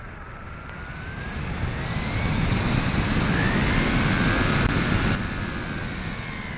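Electric motor and propeller of an AXN Floater RC foam plane heard through its onboard keychain camera, with the whine gliding up and down in pitch under heavy rushing airflow noise. The rush builds over a few seconds, then drops away abruptly about two-thirds of the way through.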